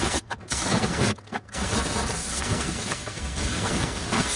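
Pressure washer jet spraying onto stone patio slabs: a dense hiss of spray that cuts out briefly twice in the first two seconds, then runs on steadily, over a low steady hum.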